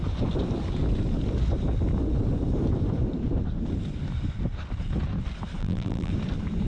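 Wind buffeting the microphone over a low, steady rumble, as from a camera riding on a moving enduro motorcycle.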